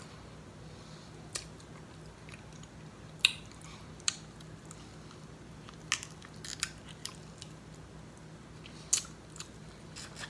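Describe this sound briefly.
Snow crab legs being eaten up close: faint chewing with about a dozen scattered sharp clicks and cracks from shell and mouth.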